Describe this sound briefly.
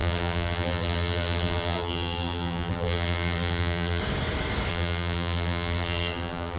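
Electric 3 HP high-pressure washer (160 bar, 13 LPM) spraying a hissing jet of water from its gun lance.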